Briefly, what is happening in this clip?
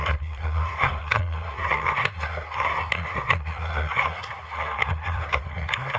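RS600 dinghy's hull rushing through choppy water, with spray sheeting over the foredeck and frequent sharp slaps as the bow meets the waves. Wind rumbles on the microphone underneath.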